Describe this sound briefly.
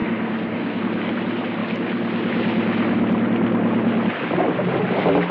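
Small boat's outboard motor running at a steady pitch.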